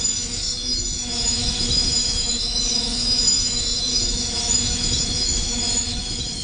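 Freight train of hopper cars rolling past, its steel wheels squealing against the rails in several steady high pitches over a low rumble.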